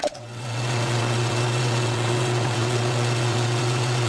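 Drill press switched on with a click about a quarter-second in, its motor spinning up to a steady hum. A 1/2-inch twist drill then feeds into 1/4-inch hot-rolled flat steel.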